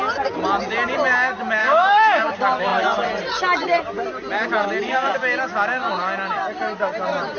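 Men talking together in conversation. One voice rises briefly louder with a rising-then-falling pitch about two seconds in.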